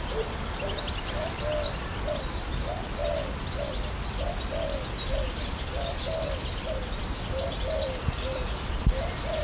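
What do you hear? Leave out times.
Birds chirping and calling over a steady background hiss.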